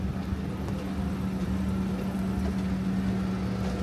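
A steady low mechanical hum that cuts off near the end, over background noise.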